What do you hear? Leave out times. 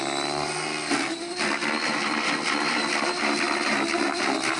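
Align T-Rex 700E Pro DFC electric RC helicopter spooling up.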